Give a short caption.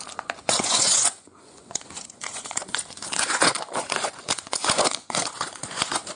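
A thin Panini sticker packet torn open by hand.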